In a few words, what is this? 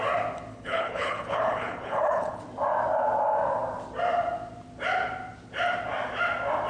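dog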